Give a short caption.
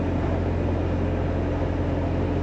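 Bobcat S250 skid-steer loader's diesel engine running steadily.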